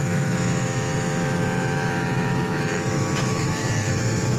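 Corded electric hair clippers running steadily as they trim a cat's fur.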